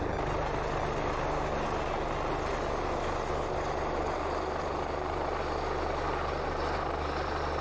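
Rescue helicopter hovering low overhead: loud, steady rotor and engine noise.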